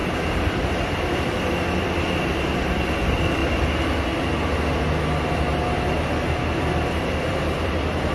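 Steady low rumble with a hiss above it and a faint high whine, unchanging throughout.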